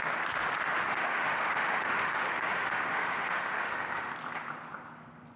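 Conference hall audience applauding: a burst of clapping that starts at once, holds for about four seconds, then fades out near the end.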